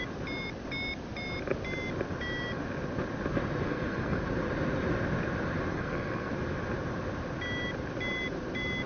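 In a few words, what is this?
variometer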